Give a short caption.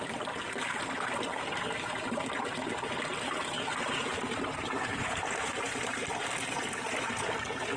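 Steady rush of running water in a shallow, mostly drained concrete fish pond, with scattered splashes as a hand net is swept through the water.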